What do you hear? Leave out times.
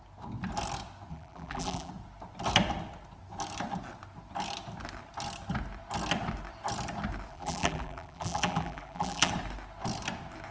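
Ratchet wrench clicking through repeated strokes as it tightens a ball joint separator on a classic Mini's suspension joint, loading the joint up before it pops apart.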